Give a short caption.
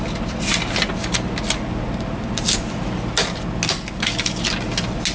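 Hands peeling printed adhesive labels off their backing and pressing them onto plant tags on a desk: irregular light clicks, taps and rustles.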